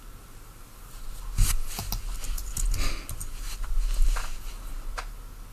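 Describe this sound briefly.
Computer mouse clicks.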